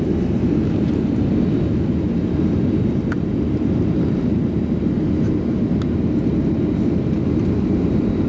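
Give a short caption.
Steady roar of cabin noise inside a Boeing 737-800 climbing after takeoff: its CFM56-7B jet engines and the airflow, heard from a window seat over the wing, with a few faint ticks.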